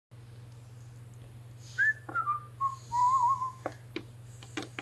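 A person whistles a short descending phrase that ends in a wavering held note, over a steady low hum. A few sharp light clicks follow near the end.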